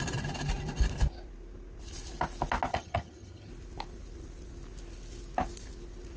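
Silicone brush rubbing oil across the nonstick plates of a waffle iron, then sharp clicks and taps of a wooden spoon against the batter cup and the waffle plates: a quick cluster about two and a half seconds in and single taps after it.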